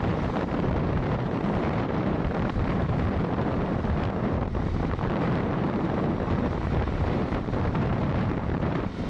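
Loud, steady wind buffeting on the microphone of a phone carried on a moving vehicle, with rumbling road and vehicle noise underneath.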